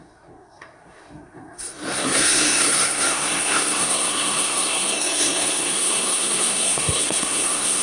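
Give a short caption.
A few faint knocks and clicks.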